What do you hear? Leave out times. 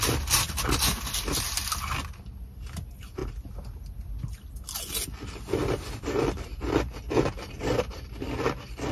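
A plastic bag of Sonic nugget ice being worked with a plastic spoon: the ice pellets crunching and scraping inside the crinkling bag.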